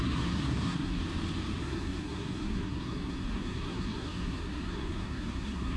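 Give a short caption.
Motor grader's diesel engine running steadily while its blades push and scrape snow along the road, with a continuous hiss of snow and blade over the engine.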